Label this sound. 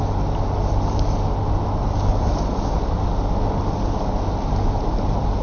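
outboard motor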